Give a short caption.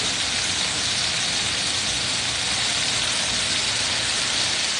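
Chicken breasts sizzling in oil in an electric countertop skillet: a steady, even hiss.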